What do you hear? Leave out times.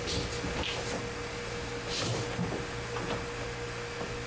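Kittens scuffling and jumping on a sheet-covered sofa: scattered soft knocks and fabric rustles.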